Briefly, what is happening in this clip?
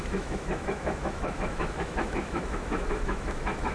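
A GWR Manor class 4-6-0 steam locomotive working hard, its exhaust beating in a rapid, even rhythm that grows louder as it approaches.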